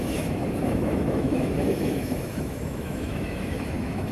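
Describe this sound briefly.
Freight train boxcars rolling past close by: a steady rumble and rattle of steel wheels on the rails.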